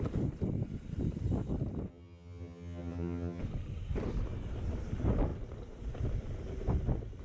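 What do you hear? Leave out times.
Wind rushing over a GoPro's microphone as a mountain bike rolls fast down a dirt singletrack, with repeated knocks and rattles from the bike over bumps.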